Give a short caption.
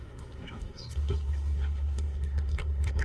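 Jindo puppy lapping milk from a bowl.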